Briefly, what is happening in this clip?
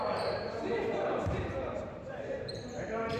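Basketball game in an echoing gym: a ball bouncing on the hardwood court, with players' and onlookers' voices calling out.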